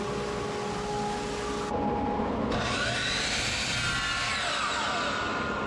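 Workshop dust collector's blower motor coming up to speed and running with a steady hum. About two and a half seconds in, a power miter saw's motor spins up over it with a rising whine, then winds back down.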